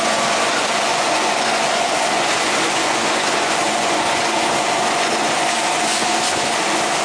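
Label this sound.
grinding machine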